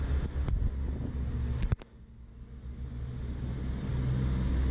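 Truck engine running under way with road noise. A sharp click comes a little under two seconds in; the sound then drops away and builds back up over the next two seconds.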